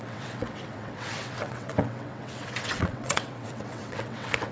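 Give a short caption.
Scattered light clicks and rustles, about a dozen, over a steady low electrical hum.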